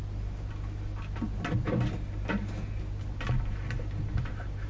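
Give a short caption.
A faint, steady low drone with a few irregular clicks and knocks: handling noise from someone moving near the recorder during a night-time recording.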